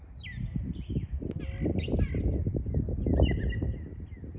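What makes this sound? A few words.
songbird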